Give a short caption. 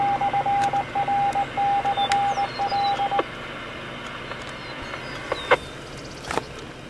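A single steady beep tone keyed on and off in short and long pulses, like Morse code, heard over a radio.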